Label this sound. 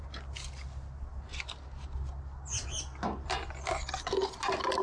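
pouring liquid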